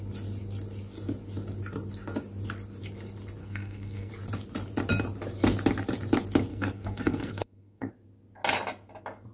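Wire whisk beating eggs and sugar in a ceramic bowl, its wires clattering rapidly against the bowl, getting faster and louder in the second half. It stops abruptly about seven and a half seconds in, followed by a few light knocks.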